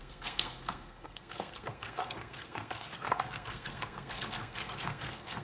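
Stick of frozen butter rubbed up and down a flat metal hand grater: repeated rasping strokes, a few scattered at first, then a fairly steady rhythm of about three a second.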